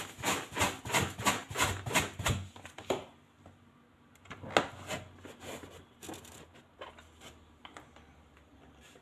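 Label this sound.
handling noise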